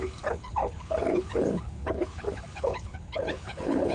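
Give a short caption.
Huddled meerkats calling in many short, rough, irregular bursts, over a steady low hum.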